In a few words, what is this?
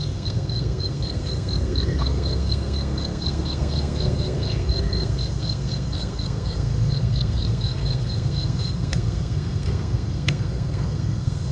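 insect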